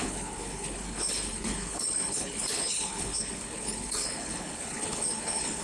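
Irregular knocks and clinks, about a dozen, the loudest about two seconds in, over a steady background hiss with a faint high-pitched whine.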